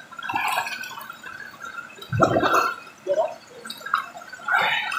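Water sloshing and splashing in irregular bursts as people wade and swim in a shallow stream.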